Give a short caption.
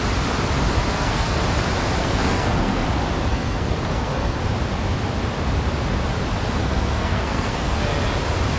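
Waterfall: water falling in a steady, even rush.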